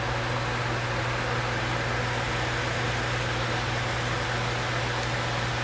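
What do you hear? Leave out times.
Steady fan-like hum and hiss of room background noise.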